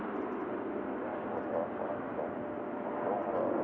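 Air traffic control radio audio: a steady rush of radio static with faint voices under it, and a thin steady tone coming in past the middle.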